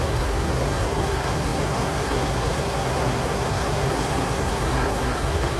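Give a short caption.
Gasoline engines of a trailer-mounted pressure washer rig running steadily at an even speed. The rig is a PWP 500 that drives a 15 gpm pump.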